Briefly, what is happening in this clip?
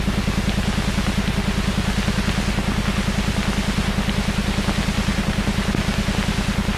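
Steady low pulsing hum of an old film soundtrack.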